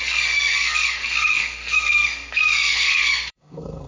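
Collared aracari, a small toucan, calling: a rapid series of sharp, squeaky calls, each falling in pitch. They cut off suddenly about three and a half seconds in, followed by a faint low hum.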